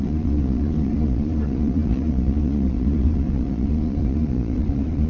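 Jet airliner cabin noise while the plane rolls on the ground before take-off: a steady low engine and rolling rumble with a faint steady hum above it.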